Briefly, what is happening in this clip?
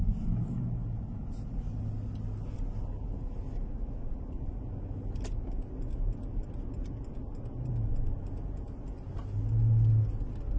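Car driving, heard from inside the cabin: a steady low rumble of engine and road.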